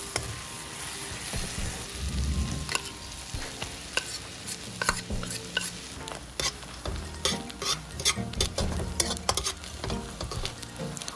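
Garlic and minced red chili sizzling in butter in an aluminium wok, with a metal spatula scraping and clicking against the pan as it is stirred.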